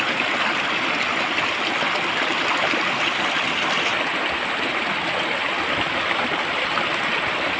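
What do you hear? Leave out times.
Shallow stream flowing and splashing over rocks and boulders.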